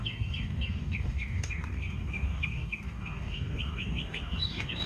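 A small bird chirping rapidly: short high notes that slide downward, about five a second, in a continuous run, with a steadier high note near the end. A low steady rumble runs underneath.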